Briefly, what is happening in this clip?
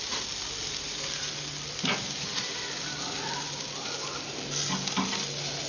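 Chicken sizzling on a hot charcoal barbecue grill, a steady hiss of fat and marinade frying. Occasional sharp clicks and knocks come in as the pieces are moved around to keep them from burning.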